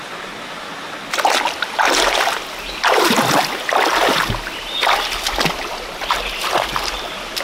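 Bare feet wading through a shallow, rocky stream, splashing and sloshing the water with each step. The splashes start about a second in, after faint hiss, and come irregularly, roughly one a second.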